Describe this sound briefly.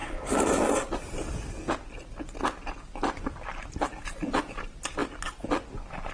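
Close-miked eating of noodles in spicy broth: repeated slurps of the noodles, about seven in all, between wet chewing and mouth clicks.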